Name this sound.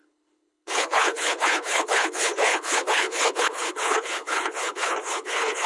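hand saw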